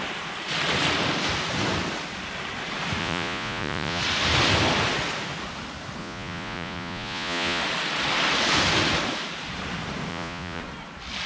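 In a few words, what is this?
sea waves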